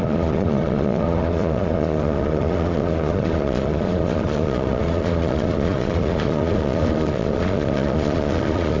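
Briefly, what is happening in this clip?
New Holland 38 flail chopper running under load, pulled by a John Deere 7810 tractor's six-cylinder diesel, blowing chopped corn stalks into the chopper box.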